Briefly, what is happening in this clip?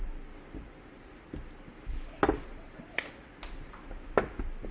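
A string of sharp, irregular knocks and taps: a metal cup and small balls being set down and moved on a tabletop, about a dozen hits, a few louder than the rest.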